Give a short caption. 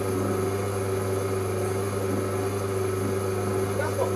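Servis Quartz Plus washing machine running its distribute stage after draining the main wash, the drum turning with a steady hum.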